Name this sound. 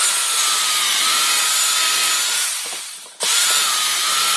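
power drill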